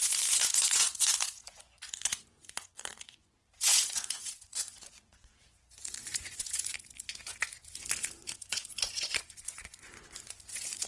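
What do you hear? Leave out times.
Ice cubes being twisted and pushed out of an ice cube tray.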